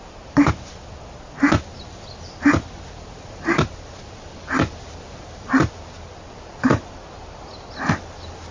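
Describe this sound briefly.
Shoulder-tapping massage (kata-tataki).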